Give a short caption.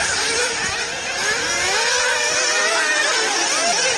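Several 1/8-scale nitro buggy engines revving up and falling back as the buggies race around the track, their pitches rising and dropping over one another.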